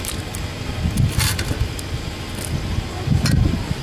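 Chopped ash gourd (petha) cubes dropped by hand into warm water in a metal kadhai, with two brief splashes about one and a half and three and a half seconds in, over a steady low rumble.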